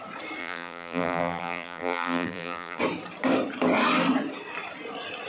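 A spatula stirring and scraping thick curry in a saucepan, in several short strokes, with a sharp click from the utensil hitting the pot about three seconds in.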